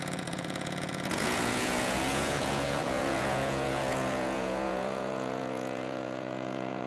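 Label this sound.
dragster engine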